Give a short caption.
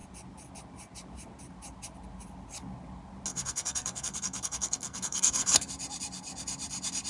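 Hand sanding of a small plastic model-kit part.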